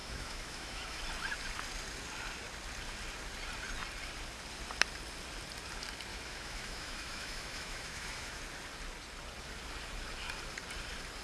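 Low steady rumble of a sportfishing boat's engine under faint water and wind noise, with one sharp click about four and a half seconds in.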